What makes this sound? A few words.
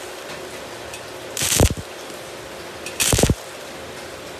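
arc welder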